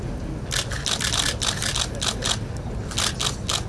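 Press photographers' DSLR camera shutters firing in rapid bursts, many overlapping clicks starting about a second in, over a low room rumble.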